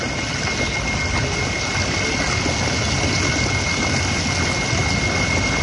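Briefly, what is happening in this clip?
Steady rushing and splashing of a water jet pouring from an inlet pipe into a fish tank, with a thin, steady high whine running under it.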